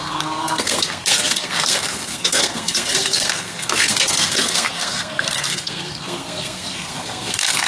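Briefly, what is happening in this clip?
Razor clams splashing and clattering in a pot of boiling water, a dense run of loud wet crackles.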